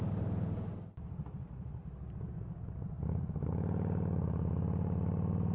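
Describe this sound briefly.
Yamaha V-Star 1300's V-twin engine running under way, its revs climbing and falling several times as the rider works the throttle and gears.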